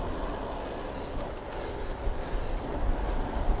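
Steady low rumble of wind on the microphone and tyres rolling on tarmac as a Trek Checkpoint ALR 5 gravel bike is ridden at about 14 mph. There are a couple of faint clicks about one and a half seconds in.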